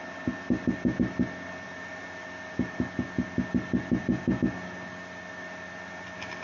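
Plastic glitter shaker bottle tapped repeatedly to settle the glitter: a quick run of about six taps, then after a pause a longer run of about a dozen, some five or six a second.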